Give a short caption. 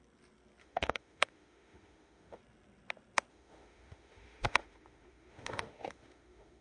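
Kitten scuffling around a fabric floor pillow on carpet: scattered light taps, clicks and short rustles over a faint steady hum.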